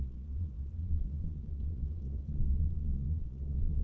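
Low, rolling thunder rumble over steady rain, running as a continuous background ambience.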